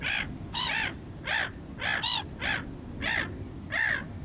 woudsend: lynbaen - the city, the country & me: seagulls
fighting seagulls
the city, the country & me: june 21, 2011
Woudsend, The Netherlands, 21 June 2011